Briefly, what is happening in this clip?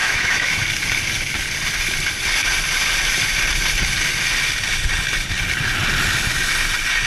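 Skis sliding and carving over packed snow.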